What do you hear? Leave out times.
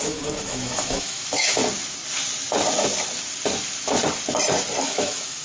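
Spatula stirring and scraping softened sliced onions around a kadhai, in irregular strokes with a few louder scrapes, over a faint steady sizzle of the onions frying in oil.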